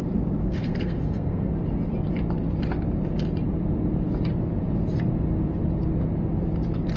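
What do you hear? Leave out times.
Cabin noise inside an Airbus A320 standing still before take-off: a steady low rumble with a steady hum, and a few faint clicks.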